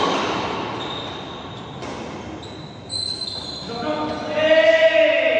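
Badminton rackets striking the shuttlecock in a doubles rally, sharp smacks that ring on in a large echoing hall, with a voice calling out near the end.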